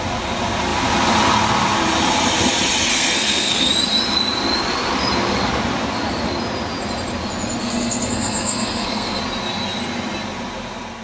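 Sprinter diesel multiple unit (a Siemens Desiro railcar) moving alongside the platform, a steady running noise of engine and wheels. Thin high squeals from the wheels come and go around the middle.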